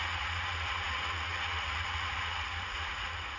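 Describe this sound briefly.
Heavy wind rush on the microphone from a riding Honda CBR250R motorcycle, its single-cylinder engine running underneath at road speed.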